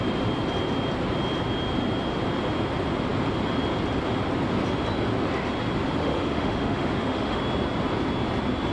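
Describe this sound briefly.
Inside the front car of a Marine Liner electric train running at speed: a steady rumble of wheels and running gear, with a thin high whine that rises slightly in pitch.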